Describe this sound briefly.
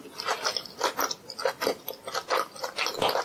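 Close-miked biting and chewing of an orange kohakuto cube, a crystallised agar jelly candy, with many quick, crisp crackles and clicks.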